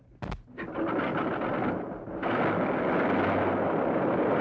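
Radial aircraft engines running with a rough, dense roar, which starts after a sharp bang about half a second in.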